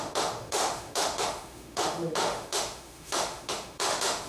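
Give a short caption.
Chalk writing on a blackboard.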